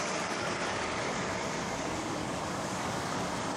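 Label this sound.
traffic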